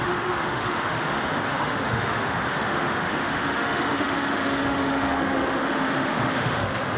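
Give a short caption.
Steady rush of traffic and car noise heard from a car.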